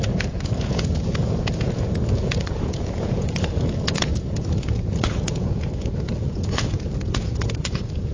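Wood fire burning in a fireplace: a steady low rumble of flames with frequent, irregular crackles and pops, a few sharper pops in the second half.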